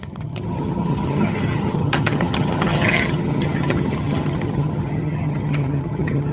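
Shopping cart being pushed through a supermarket aisle, its wheels rumbling and rattling over a steady background hum.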